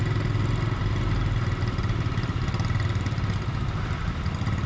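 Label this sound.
motorcycle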